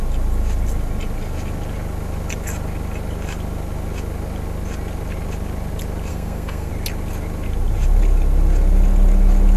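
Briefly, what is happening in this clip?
Car engine idling, heard from inside the cabin.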